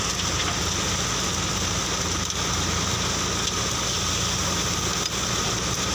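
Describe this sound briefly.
Threshing machine and a JCB backhoe loader's diesel engine running together, a loud, steady mechanical din as crop is fed into the thresher.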